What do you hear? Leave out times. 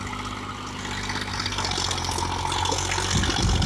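Indo Farm 2035 DI 35 hp tractor's diesel engine running steadily under load while it pulls a rotavator through flooded mud, growing louder as it approaches.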